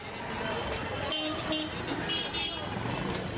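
Busy street traffic with vehicle horns tooting: two short toots about a second in, then another about a second later, over voices and general street noise.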